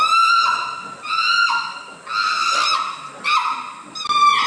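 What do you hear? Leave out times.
Chimpanzee screaming.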